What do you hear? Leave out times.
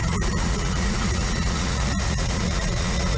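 Milling machine cutting a slot with a half-inch end mill, its motor humming steadily under the loud, even hiss of the mist coolant spraying the cut, with a few faint ticks.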